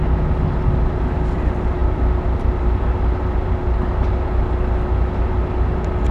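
Freight train of tank wagons hauled by an SNCF electric locomotive approaching: a steady low rumble with a constant hum running through it.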